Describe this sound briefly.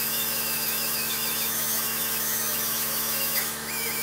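A small power grinder running steadily on welded sheet metal, its high whine wavering in pitch as it bears on the metal while the weld beads on the patch are ground down.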